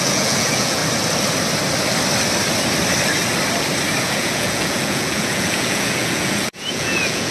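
Steady rushing roar of a waterfall's falling water, even and unbroken, cutting out for an instant about six and a half seconds in before carrying on.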